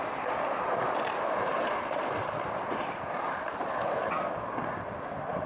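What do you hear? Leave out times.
Skateboard wheels rolling on concrete.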